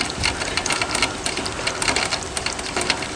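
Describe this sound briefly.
A ferret lapping at the metal spout of a cage water bottle, the spout clicking in a fast, uneven run of ticks.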